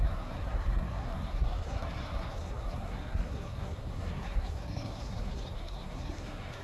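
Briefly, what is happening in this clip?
Open-air ambience: a steady low rumble of wind on the microphone, with faint, scattered short high-pitched chirps.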